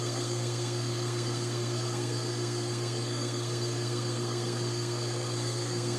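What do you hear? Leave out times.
A 3 kW induction heating power supply running at about 2.5 kW: a steady machine hum with a low drone and a few steady higher tones that do not change.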